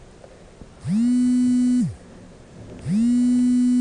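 A small motor buzzing in two spells, each about a second long and a second apart; each one rises in pitch as it starts and falls as it stops.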